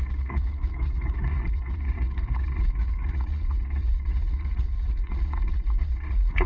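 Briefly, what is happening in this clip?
Wind buffeting the microphone of a GoPro on a moving mountain bike, a steady low rumble with hiss, and the bike's own riding noise.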